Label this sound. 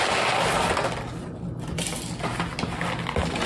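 paper bag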